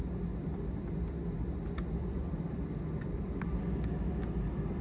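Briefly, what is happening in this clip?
Steady engine and airflow noise of an Airbus A319 jet heard from inside the cabin, with a thin steady high whine and scattered light clicks and rattles.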